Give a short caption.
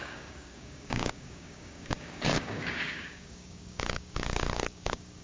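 A scatter of sharp clicks and crackles over faint hiss.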